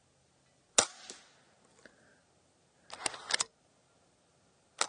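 Umarex Zelos .22 PCP bullpup air rifle firing one shot about a second in, a sharp crack. About three seconds in comes a quick run of metallic clicks as the action is cycled for the next pellet, and another sharp crack follows at the very end.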